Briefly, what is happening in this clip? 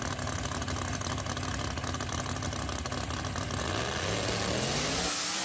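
Ford Mustang drag-radial race car's engine running loud and rough on the starting line.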